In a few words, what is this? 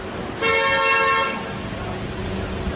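car horn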